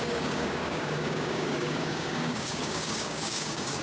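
Steady street-traffic engine hum, joined about two and a half seconds in by crinkly rustling of a thin plastic bag being filled with food.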